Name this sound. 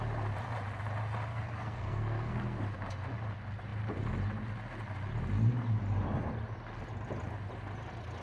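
pickup truck engine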